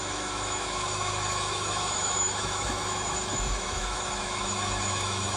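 Steady machine hum with an even hiss over it and a thin high whine, unchanging throughout.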